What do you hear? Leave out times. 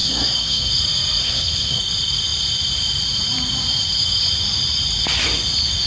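Crickets trilling steadily and faintly, with a couple of brief faint knocks.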